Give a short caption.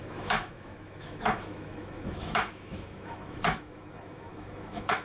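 Knife slicing a cucumber on a chopping board.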